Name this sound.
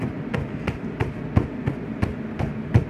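taps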